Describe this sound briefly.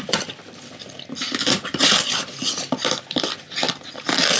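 Boston Terrier chewing and tearing at a cardboard box: irregular crunching and scraping of cardboard.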